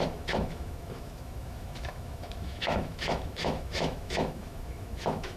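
Serrated knife shredding a head of iceberg lettuce on a cutting board: crisp cutting strokes, about three a second, in two runs with a pause of about two seconds between them.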